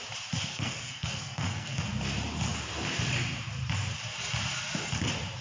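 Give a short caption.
Pickup basketball on a concrete court: the ball bouncing and players' shoes scuffing and tapping on the concrete, with players calling out.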